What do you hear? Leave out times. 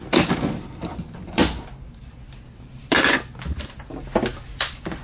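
Scattered clicks and knocks of a cordless drill-driver and bit being handled.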